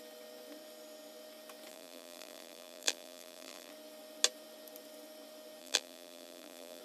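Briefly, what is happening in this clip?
Steady electrical hum.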